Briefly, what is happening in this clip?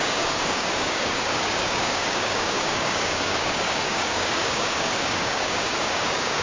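Waterfall running: a steady, even rush of falling water that does not change.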